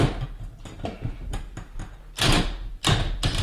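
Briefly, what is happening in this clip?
Cordless drill driving a 6-inch hole saw and its pilot bit through a wall stud and the exterior sheathing: several short knocks and brief jolts.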